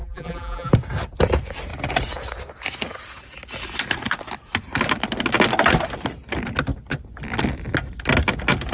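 Irregular hard-plastic clicks and rattles as fingers work the stiff release tab of a wiring-harness connector under a car's center console, with busier spells of clicking about halfway through and near the end.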